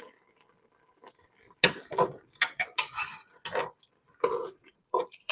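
A metal spoon clinking against the side of a stainless steel pot while stirring, a run of irregular knocks starting about two seconds in.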